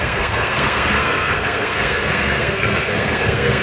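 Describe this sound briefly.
Jet engines of a Boeing 737 taxiing in at low power: a steady whine and rush with a low rumble underneath.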